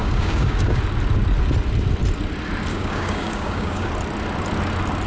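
Riding noise from a moving bicycle: a steady low rumble, heavier for the first two seconds.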